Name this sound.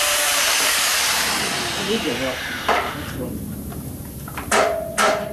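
angle grinder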